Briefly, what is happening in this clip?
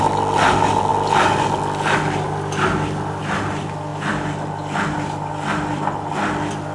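Original 1992 Askoll magnetic drain pump of a Zanussi Super Jetsystem washing machine running: a steady hum that is slightly noisy, as is usual for a pump of that age.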